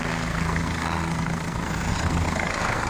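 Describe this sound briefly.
Helicopter flying low overhead: the steady beat of the main rotor over the turbine's loud rushing noise.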